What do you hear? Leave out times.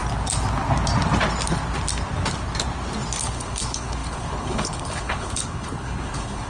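Irregular sharp clicks and clinks of a climber's metal rope hardware as he works his way up a palm trunk, over a steady low background hum.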